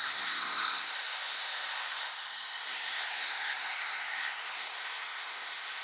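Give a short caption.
Handheld circular saw mounted upside down under a workbench as a makeshift rip saw, running continuously with its trigger clamped on while lengths of timber are ripped through the blade.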